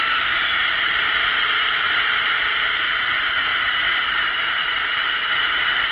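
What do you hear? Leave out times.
Steady rush of wind over a motorcycle-mounted camera's microphone at road speed, with no clear engine note coming through.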